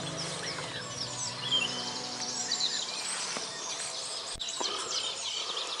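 Dawn chorus of many small songbirds singing at once, with short overlapping chirps and trills.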